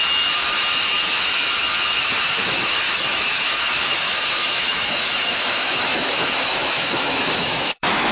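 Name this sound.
jet engine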